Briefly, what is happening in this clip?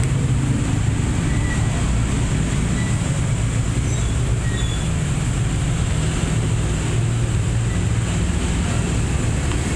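Steady low background rumble with no clear start or stop, of the kind made by distant traffic or a running engine, with faint brief high tones now and then.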